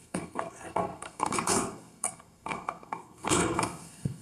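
Needle-nose pliers scraping and clicking on a broken screw in a plastic wall electrical box, in irregular bursts with the loudest scrapes about one and a half seconds in and again near three and a half seconds.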